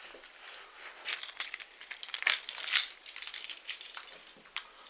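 Rustling and crackling handling noise from a handheld camera on the move, with scattered clicks over a steady hiss; two sharper clicks come about two and a half and three seconds in.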